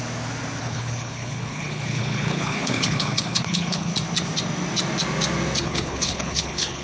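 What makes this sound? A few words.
small animal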